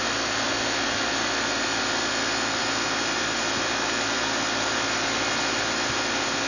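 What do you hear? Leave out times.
Carrier central air conditioner's outdoor condenser unit running: a steady rush of air from the top fan over a constant electrical hum from the compressor.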